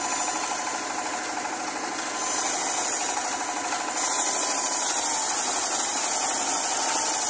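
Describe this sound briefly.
A small tractor's single-cylinder diesel engine runs steadily, driving a large circular saw blade that rips lengthwise through a log, with a continuous high-pitched cutting hiss over the engine clatter.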